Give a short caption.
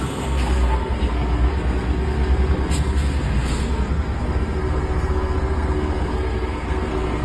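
Heavy truck's diesel engine running slowly as it manoeuvres.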